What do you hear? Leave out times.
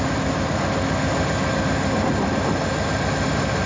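Amtrak passenger train rolling past at close range: a steady, loud rumble and rattle of wheels on the rails, with an even, repeating beat.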